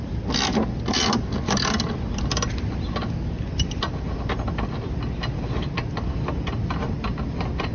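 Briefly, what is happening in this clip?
Socket ratchet clicking in irregular runs as the mower's blade bolt is slowly backed out.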